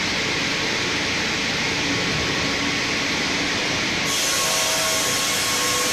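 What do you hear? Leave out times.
StrojCAD D9 twin-blade circular sawmill running and sawing a spruce log as the carriage feeds it through the blades.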